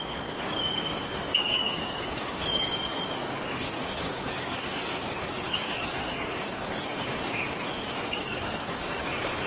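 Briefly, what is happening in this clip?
A steady, high-pitched chorus of crickets or similar insects.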